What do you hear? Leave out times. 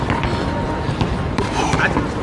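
Basketball dribbled on a hard outdoor court: a run of sharp, irregular bounces, some loud, as the ball handler works against a defender.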